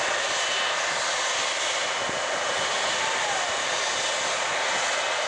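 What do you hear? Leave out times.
Airbus A330-243's twin Rolls-Royce Trent 700 turbofans running at taxi idle as the airliner taxis past. The sound is a steady jet rush with thin, high, constant whines.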